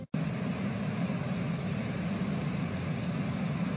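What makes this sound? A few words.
floodwater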